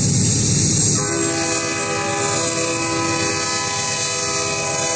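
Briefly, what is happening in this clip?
Norfolk Southern diesel locomotive's air horn sounding a chord of several steady notes in the grade-crossing pattern.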